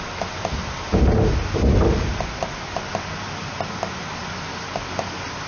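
Shiba Inu sneezing twice in quick succession, about a second and one and a half seconds in, after sniffing hard at sweaty skin. Light laptop key clicks tick now and then.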